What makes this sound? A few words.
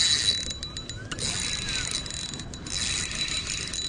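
fishing reel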